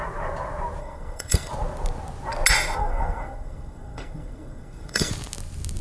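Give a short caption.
A flip-top Zippo-style lighter being handled.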